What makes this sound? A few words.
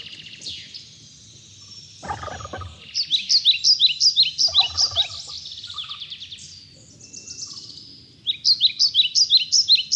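thunderstorm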